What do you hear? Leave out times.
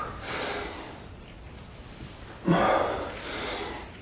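A person breathing hard from exertion during a set of squats: two pairs of heavy breaths.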